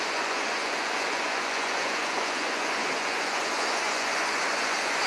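Niagara Falls' water crashing down and rushing over boulders at the foot of the falls: a loud, steady, unbroken rush of whitewater.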